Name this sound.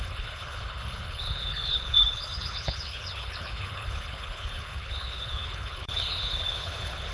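bird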